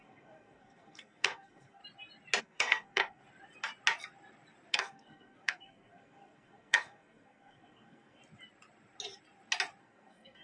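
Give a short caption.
Metal spoon and fork clinking and scraping against a ceramic plate while eating.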